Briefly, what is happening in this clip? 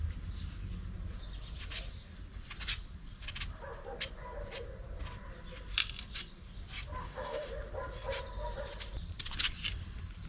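Raw potatoes being peeled and sliced with a kitchen knife and the pieces laid into a pot: a run of small clicks and scrapes.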